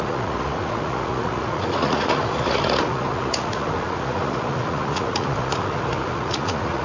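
Small plastic toy accessories being handled: a brief rustle about one and a half to two and a half seconds in, then a scattering of light plastic clicks, over a steady low hum.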